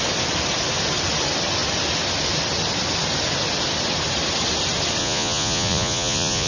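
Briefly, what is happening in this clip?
Steady rushing hiss of falling and running water from Öxarárfoss waterfall and the river below it, with its drop partly frozen over.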